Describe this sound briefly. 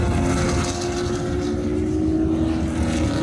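McLaren F1 GTR's V12 idling steadily and loudly.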